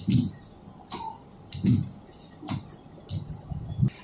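Car windshield wipers with new frameless rubber blades sweeping across the glass, a faint thump with a click at each turn of the stroke, about every three quarters of a second.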